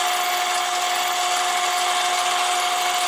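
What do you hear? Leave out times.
Metal lathe running steadily with a twist drill in the tailstock chuck drilling into a spinning naval brass gear blank: an even machine sound with a constant tone.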